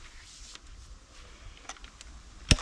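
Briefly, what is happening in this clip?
A Master Lock key safe being handled: a few faint clicks.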